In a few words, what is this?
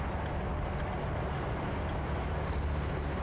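engine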